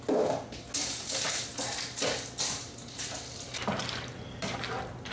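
Plastic spatula stirring and scraping chicken, macaroni and liquid around a nonstick electric skillet, in a run of irregular scraping strokes.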